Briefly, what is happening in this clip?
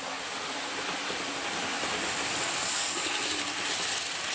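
Model railway locomotives running on the layout: a steady whir of small electric motors and wheels on the track, with a faint hum.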